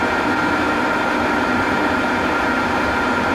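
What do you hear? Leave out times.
Engine lathe running steadily while single-point cutting a 1.5 mm pitch thread along a shaft: an even machine hum with a constant high whine from the gearing.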